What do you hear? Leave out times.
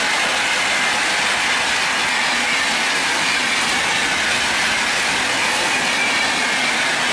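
Howrah Rajdhani express of LHB coaches passing at speed.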